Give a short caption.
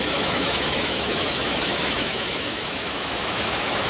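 Small jungle waterfall pouring over rocks into a shallow pool: a steady rush of water.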